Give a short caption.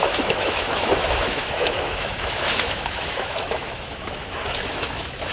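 African elephants splashing and wading in a shallow waterhole: continuous sloshing of churned water with occasional sharper splashes.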